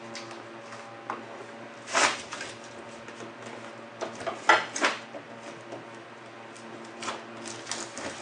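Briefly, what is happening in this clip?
Scattered crackles, rustles and sharp clicks of a large vinyl decal sheet being handled and pressed onto a car's steel door, over a steady low hum.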